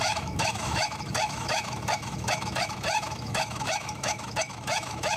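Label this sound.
dog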